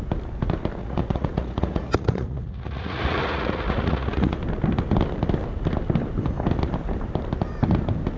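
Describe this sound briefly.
Fireworks display: aerial shells bursting with sharp bangs over a continuous low rumble of booms.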